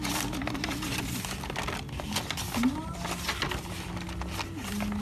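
Paper pages of a handmade junk journal being turned and handled, with repeated soft rustling and crinkling of paper.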